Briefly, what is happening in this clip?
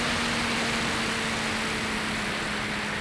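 Electric motor and spinning propeller of a Max-Thrust Lightning 1500 RC glider, heard from a camera on board: a steady hum over rushing air.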